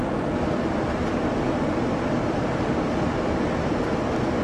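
Steady rushing noise of airflow and engines heard from inside an Airbus A340 flight deck on short final approach, even and without distinct tones.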